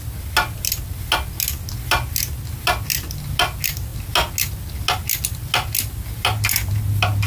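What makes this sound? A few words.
ratchet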